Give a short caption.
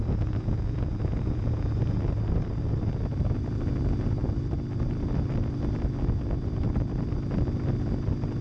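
2001 Harley-Davidson Softail Deuce's 88-cubic-inch V-twin, fitted with Vance & Hines exhaust baffles, running at a steady cruising speed on the highway, with wind rushing over the microphone. The engine note holds mostly steady, shifting a little in pitch now and then.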